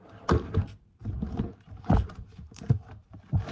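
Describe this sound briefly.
Stationery being handled and packed on a desk: pens and markers clicking and scraping as they go into a fabric pencil case, with short irregular knocks of items set down.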